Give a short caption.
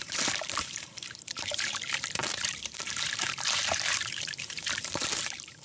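Hands working wet crumbled black concrete in a shallow basin of water. They swish and rub through the gritty sludge and squeeze handfuls, so water trickles and drips back. Irregular strokes come with many small sharp gritty crunches.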